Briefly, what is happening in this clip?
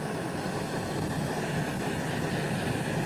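Handheld butane kitchen torch burning with a steady hissing flame, caramelizing turbinado sugar on top of oatmeal.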